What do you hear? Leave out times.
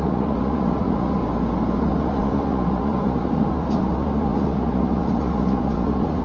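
Hankyu 1000 series electric train running along the line, heard from inside the car: a steady rumble of wheels on rail with a faint steady whine.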